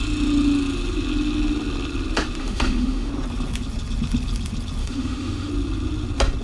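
Exposed armature of a brushed DC motor spinning on 12 volts, a steady low hum over a higher hiss, broken by a few sharp clicks. The carbon brushes are getting cooked.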